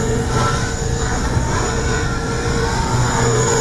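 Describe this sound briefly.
Oxy 2 Stretch electric RC helicopter flying at a low head speed of 3,700 RPM: a fairly faint, steady rotor hum with a high whine whose pitch drifts up and down as the helicopter moves about.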